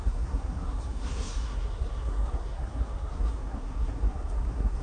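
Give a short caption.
Steady low rumble beside a standing BNSF double-stack container train.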